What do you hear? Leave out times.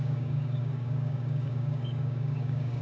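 Newly hatched Coturnix quail chicks peeping.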